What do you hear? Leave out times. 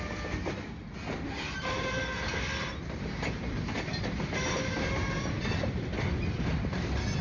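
Freight train of covered hoppers and gondola cars rolling past close by: steady rumble and clatter of steel wheels on the rails.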